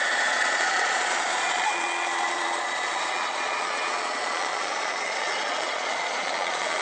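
Radio-controlled 1/14 scale model truck pulling a long trailer past, a steady mechanical running noise without pause.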